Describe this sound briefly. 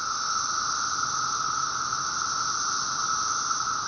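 Chorus of Brood X periodical cicadas.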